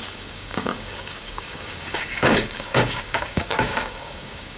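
Rocket body tube being handled and stood on end on the work table: one sharp knock about halfway through, a second knock half a second later, then several lighter taps and gloved-hand rustles.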